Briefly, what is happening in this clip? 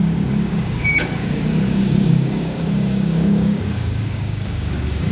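Road traffic on a city street: motor vehicles passing with a steady low rumble.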